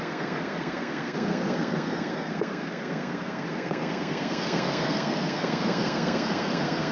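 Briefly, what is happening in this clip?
Steady rush of small waves breaking and washing up a sandy beach.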